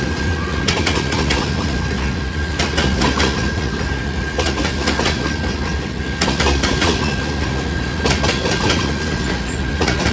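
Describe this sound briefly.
Freight cars of a passing train rolling over the crossing: a steady heavy rumble with the irregular clatter of wheels over rail joints, and a thin steady high tone over it.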